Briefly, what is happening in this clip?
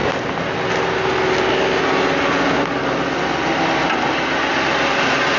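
Bucket truck's engine running with the PTO engaged, driving the aerial lift's hydraulic pump.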